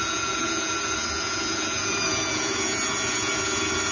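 KitchenAid Artisan stand mixer running steadily with a whine of several high tones, driving its pasta roller attachment as a sheet of pasta dough passes through the rollers.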